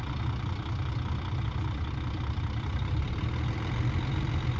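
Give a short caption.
Mercedes-Benz O-400RSD coach's diesel engine idling steadily, a deep even drone.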